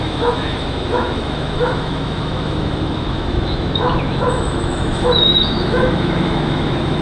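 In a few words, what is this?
dog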